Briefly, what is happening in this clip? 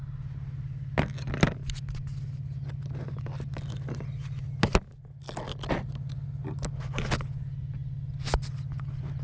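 FPV quadcopter's brushless motors humming steadily at idle, with scattered scrapes and knocks as the drone and its camera shift against the dirt and grass.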